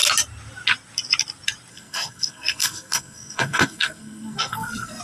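Small metal parts clicking and clinking as they are handled and fitted around the spindle head of a Makita angle grinder. A run of irregular sharp clicks, the loudest in the middle.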